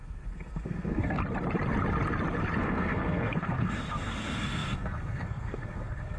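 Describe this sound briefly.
Scuba regulator breathing underwater.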